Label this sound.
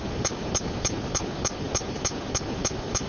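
clicking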